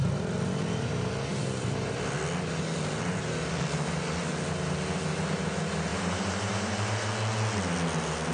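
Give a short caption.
Speedway motorcycles, 500 cc single-cylinder methanol engines, racing as a pack at high revs with a steady loud engine note.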